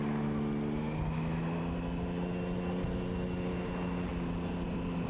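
Triumph Sprint ST1050's three-cylinder engine running under way, with wind noise. The revs pick up at the start and again slightly a second or so later, then hold a steady note, and drop near the end.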